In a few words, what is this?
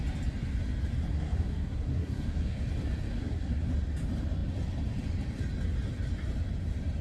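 freight train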